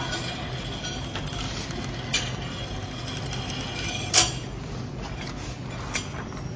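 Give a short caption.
Plastic packaging film being handled and threaded over the metal rollers of a bag packing machine: scattered sharp clicks and light metallic clinks over a steady machine hum.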